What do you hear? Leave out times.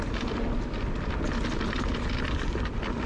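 Mountain bike tyres rumbling and crunching over a gravel and dirt trail at speed, with wind buffeting the action-camera microphone.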